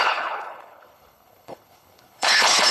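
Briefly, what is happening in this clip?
Three handgun shots.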